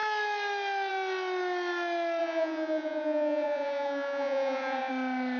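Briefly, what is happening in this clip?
GCS Model 5 eight-port siren sounding its noon test.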